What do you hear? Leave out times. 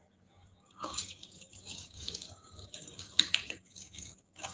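Close-up eating sounds: chewing, and cooked chicken leg meat and rice pulled apart by hand, heard as a run of short, wet, crackly clicks.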